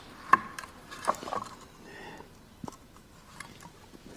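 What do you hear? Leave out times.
Light metal clicks and knocks, some ringing briefly, as the upper blade guard of an old Rockwell circular saw is handled and seated on the saw body.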